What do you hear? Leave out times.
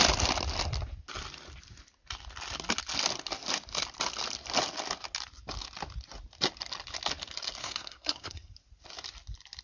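Irregular crinkling and rustling, coming in bursts with short gaps between them.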